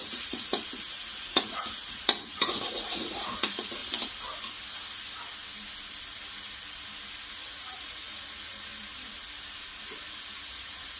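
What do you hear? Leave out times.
Chopped onion and chilli sizzling in hot oil in a wok, with a metal spatula scraping and clinking against the pan as it is stirred.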